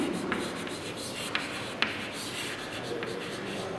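Chalk writing on a chalkboard: faint scratching strokes broken by a few sharp ticks as the chalk strikes the board.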